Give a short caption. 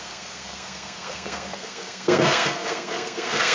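A LEGO building being handled and set down on a tabletop: a few light clicks.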